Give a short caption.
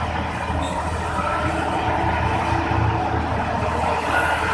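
Heavy diesel mining machinery, a large dump truck and an excavator, running with a steady low drone, while a reversing alarm sounds a few short beeps at uneven intervals.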